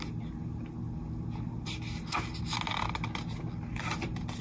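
A picture book's paper page being turned by hand: a brief rustle and scrape about two to three seconds in, with a few soft taps, over a faint steady hum.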